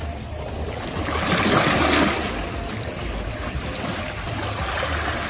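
Moving water washing and trickling, swelling for a moment about a second in, over a low steady rumble.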